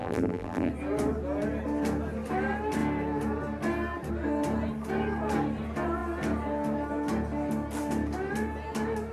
Three Muses, Frenchmen Street, New Orleans, Louisiana - Sound of NOLA
Just a taste.. Three Muses on Frenchmen, Luke Winslow King plays, chatterers chatter, sounds of traffic coming through the open door
Tascam DR100 MK2
LA, USA, 6 September 2012, 22:30